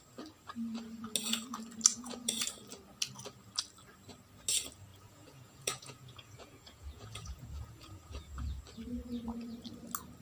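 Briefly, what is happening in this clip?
Close-miked wet chewing and slurping of Maggi instant noodles, with many small sharp mouth clicks.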